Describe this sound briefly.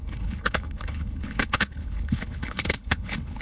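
Yellow padded mailer envelope crinkling and crackling as it is handled and pulled open, in many irregular sharp crackles.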